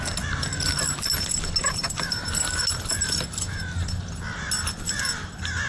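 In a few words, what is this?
bird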